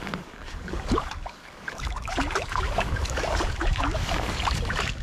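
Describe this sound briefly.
Water splashing and sloshing as a hooked brown trout thrashes at the surface close in and is taken in hand.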